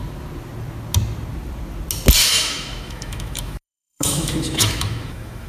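Key turning in the open mechanism of a restored antique lever lock, its bit working the stacked steel levers with metallic clicks; one sharp clack a little over halfway through rings briefly, and two more sharp clicks follow after a short break. The mechanism is working freely.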